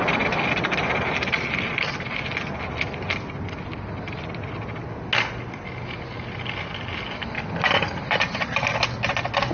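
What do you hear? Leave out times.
Skateboard wheels rolling over concrete.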